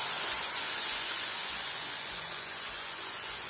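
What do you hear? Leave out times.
Wet curd, cashew and poppy-seed paste sizzling as it hits hot oil in a kadai. The hiss starts suddenly, loud, and slowly dies down.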